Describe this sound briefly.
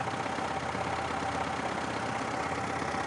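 VAZ Zhiguli inline-four engine running steadily at idle, with seven steel bearing balls loose in one cylinder knocking against the piston crown.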